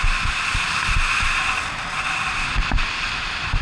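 Wind buffeting a camera's microphone in paragliding flight: a steady airflow hiss with irregular low thumps, the strongest about three seconds in and just before the end.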